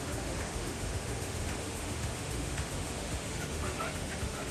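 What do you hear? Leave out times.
Steady rushing of water from the garden's fountains, channels and cascades.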